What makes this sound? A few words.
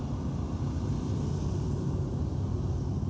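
motorcycles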